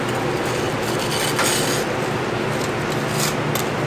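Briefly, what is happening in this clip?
Metal tongs, scissors and utensils clinking and clattering against a wire cooling rack.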